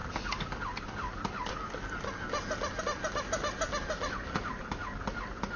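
Battery-powered walking plush bunny toy: quick repeated chirping squeaks, several a second, over the clicking of its mechanism as it hops on a tile floor.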